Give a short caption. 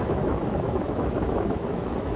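Sea Ray 21 motorboat under way: a steady rush of wind buffeting the microphone over the boat's running engine and water rushing along the hull, even and unbroken throughout.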